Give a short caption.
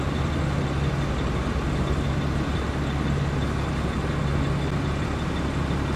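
Police cars and SUVs in a slow procession driving past, their engines and tyres making a steady low hum, with a few brief high clicks.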